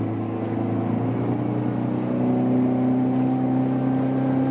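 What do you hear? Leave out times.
A 50 hp four-stroke Mercury outboard revs up as the boat pulls away.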